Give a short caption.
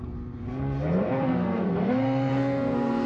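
Snowmobile engine revved hard in deep powder, the throttle blipped again and again so the pitch swoops up and falls back, with long stretches held at high revs.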